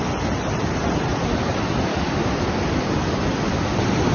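Muddy floodwater rushing steadily across the ground: a flash flood in full flow after heavy rain.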